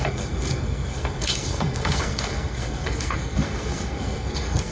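Light handling noise as a dishwasher's side cover and frame are worked by hand: a few faint, scattered clicks and taps of plastic and metal parts.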